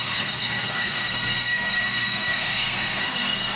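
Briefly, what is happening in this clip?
Meat band saw running and cutting lengthwise through a lamb loin along the backbone, splitting it into two halves: a steady, high-pitched whine over a grinding hiss.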